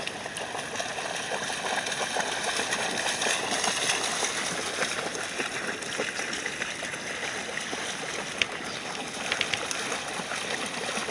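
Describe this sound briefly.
Golden retrievers splashing as they wade and run through shallow river water, a steady rushing splash.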